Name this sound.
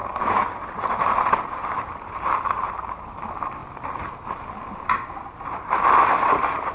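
plastic bag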